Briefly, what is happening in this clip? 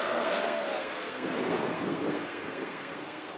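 Racing superbike engines passing at speed, their engine note gliding up and down as the bikes go by.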